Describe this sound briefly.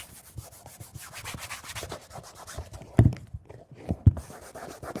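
Cloth wrapped around fingers rubbing the leather upper of a Berluti shoe with cleaner, scrubbing off old cream and wax in quick back-and-forth strokes.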